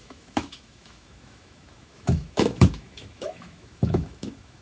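Hands working sticky slime on a table: a light knock near the start, then a run of loud wet slaps and squelches from about two to four and a half seconds in as the slime is pressed and slapped flat. The slime is made stickier with Dial hand soap.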